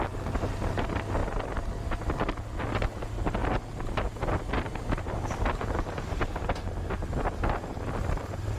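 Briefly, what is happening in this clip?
Kawasaki GPz250 Belt Drive's parallel-twin engine running steadily as the motorcycle rides along the road, with wind buffeting the microphone throughout.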